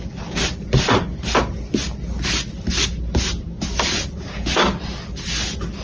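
Quick, irregular rubbing strokes across a sketchbook's paper page, roughly two a second, as a pencil drawing is erased and the eraser crumbs are swept off; one stroke about four and a half seconds in is the loudest.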